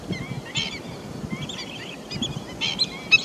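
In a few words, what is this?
bird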